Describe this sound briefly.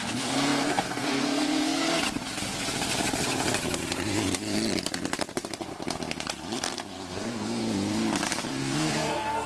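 Rally cars, among them a Mitsubishi Lancer Evolution, driven flat out past the stage side, engines revving high and dropping back again and again as they shift gears and pass by.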